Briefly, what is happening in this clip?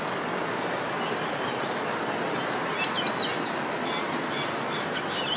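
Steady hum of city traffic with birds chirping over it in quick repeated calls.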